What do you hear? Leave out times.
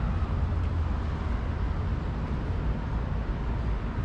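New York City subway train running: a steady heavy rumble.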